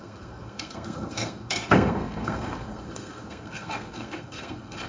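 Wire whisk stirring thick béchamel sauce in a metal saucepan, ticking and scraping against the pot in irregular strokes, with a louder knock about two seconds in.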